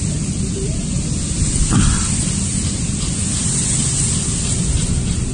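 Outdoor field ambience at a rice paddy: a steady high-pitched hiss that swells a little and fades, with a single faint tap about two seconds in.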